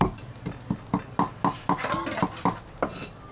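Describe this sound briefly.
Cleaver chopping garlic and green leaves on a wooden chopping board.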